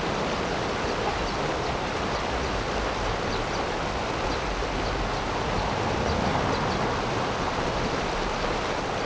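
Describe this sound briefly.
Steady rushing of water churning across a drop in a concrete-lined canal.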